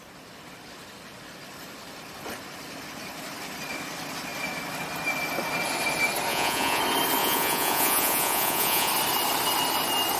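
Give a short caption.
Diesel railbus of the Uerdingen type approaching and pulling in alongside.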